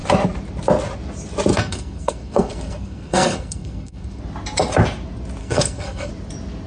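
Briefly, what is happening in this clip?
Large kitchen knife chopping cooked ham hocks into bite-sized pieces, striking a plastic cutting board.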